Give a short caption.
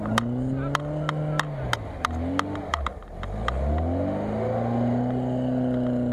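A Lada VAZ-2106's four-cylinder engine revving up and down as it drives through loose sand.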